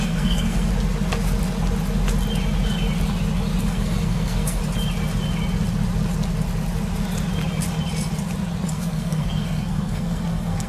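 A Hummer SUV's engine running steadily at a slow crawl, a low hum, with light clicks and clatter throughout.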